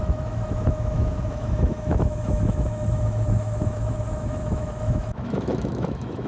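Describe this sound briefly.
Wind buffeting the microphone on a moving open electric tricycle, a loud, uneven low rumble with knocks from the road, over a steady whine from the electric motor.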